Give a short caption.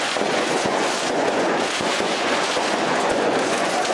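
A fireworks display with aerial shells and rockets, giving a continuous, dense rattle of rapid bangs and crackling with no pause.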